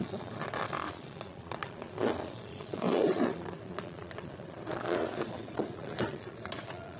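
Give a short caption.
Zipper of a black moulded hard-shell action-camera case being unzipped in a series of short, uneven pulls with pauses between them, until the case opens.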